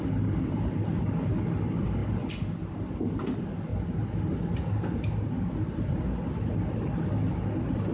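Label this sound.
pistol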